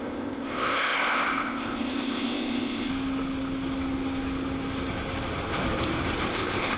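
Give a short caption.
Automatic car wash heard from inside the car. A steady hum comes first.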